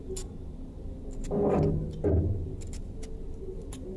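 Peeled potatoes being handled and pricked with a fork over a bowl of water: scattered faint clicks, then a louder scrape and a sharp knock about two seconds in.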